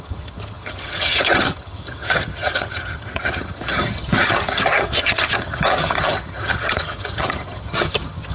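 Paper pages of an instruction booklet being turned and handled: irregular rustling and crinkling, starting about a second in and dying away near the end.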